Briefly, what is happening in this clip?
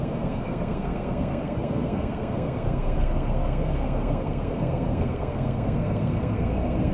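Moving bus heard from inside the cabin.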